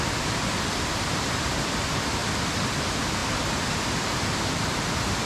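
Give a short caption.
Steady rush of a waterfall, a dense even roar of falling water.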